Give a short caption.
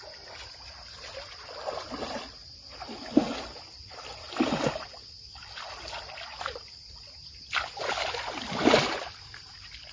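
Water splashing and trickling in irregular short spurts, over a steady high-pitched hum.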